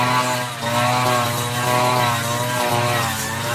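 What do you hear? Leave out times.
Petrol brush cutter engine running at high revs, its pitch wavering up and down as the blade takes on and sheds load in thick grass.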